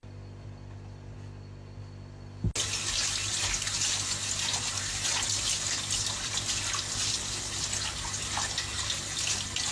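Kitchen tap running hard, water splashing into the sink. It starts suddenly about two and a half seconds in and stops abruptly near the end, over a low steady hum.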